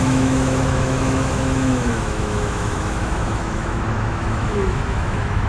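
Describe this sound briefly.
Jet ski engine running hard to pump water up the hose of a water jet pack, under the hiss and splash of the water jets.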